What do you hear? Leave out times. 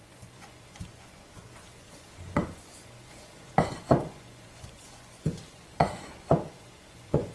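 A wooden spoon stirring stiff marshmallow fondant dough in a glass bowl, knocking against the glass.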